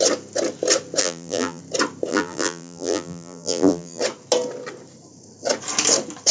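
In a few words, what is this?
spoon and pan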